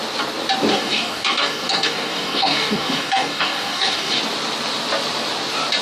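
Wood-burning pen tip tapping and scraping on a wooden board: a string of short, light ticks, irregular, one or two a second, over a steady faint hiss.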